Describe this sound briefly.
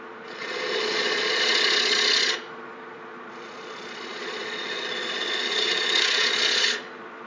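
Wooden bowl being worked on a turning lathe: a tool scraping and cutting the spinning wood with a steady rasping hiss, in long stretches broken by several brief pauses.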